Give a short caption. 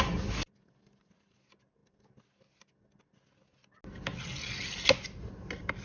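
Kitchen knife cutting through set melon jelly, the blade scraping along the bottom of a metal tray in long strokes, with a few light clicks of the blade.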